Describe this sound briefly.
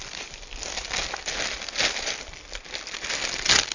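Plastic bag crinkling and clothing fabric rustling as garments are handled, folded and unpacked by hand: an irregular rustle with a few sharper crackles.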